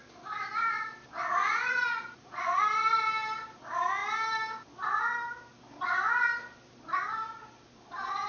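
A large tabby house cat meowing over and over: about eight drawn-out, varied meows in a row, each bending up and then down in pitch, the loudest in the first half.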